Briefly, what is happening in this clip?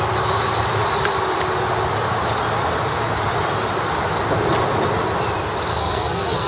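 Honeybees humming steadily around an open Langstroth hive.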